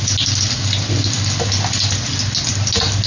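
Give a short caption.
Oil sizzling and crackling around banana-filled bread rolls shallow-frying in a nonstick pan, with scattered short pops over a steady low hum.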